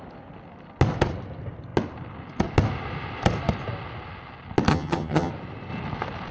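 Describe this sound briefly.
Aerial fireworks bursting.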